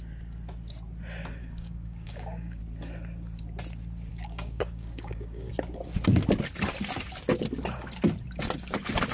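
River water sloshing and splashing around a person moving chest-deep through it, in irregular loud splashes from about five and a half seconds in. Before that, only a steady low hum with faint small clicks.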